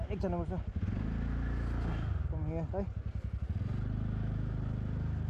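TVS Ntorq 125 scooter's single-cylinder four-stroke engine running and pulling away, the throttle opened about a second in and the engine note steady from about three and a half seconds in. Short bits of speech come near the start and about two and a half seconds in.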